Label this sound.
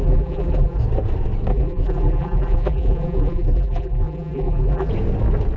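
car engine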